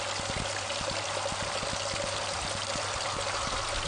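Water from a garden water feature falling in thin streams off a wooden spout into a rocky pool. It makes a steady splashing trickle, with many small droplet splashes.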